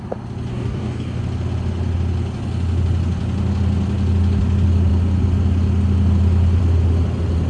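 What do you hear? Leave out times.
Diesel engine of a digger-derrick truck running while the hydraulics work the boom.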